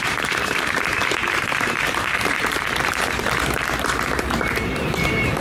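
Audience applauding after closing thanks, the clapping thinning out and dying down over the last second or so.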